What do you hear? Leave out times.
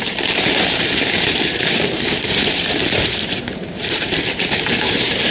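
Thin plastic bag crinkling and rustling as hands pull a lock handle assembly out of it.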